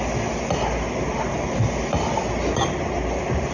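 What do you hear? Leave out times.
Cutlery clinking against ceramic plates and bowls during a meal: about five sharp clinks, irregularly spaced, over a steady low hum.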